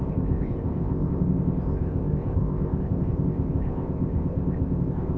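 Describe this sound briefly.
Steady cabin noise of an Airbus A320-251N in flight: the even drone of its CFM LEAP-1A turbofans and airflow past the fuselage, with a low steady hum.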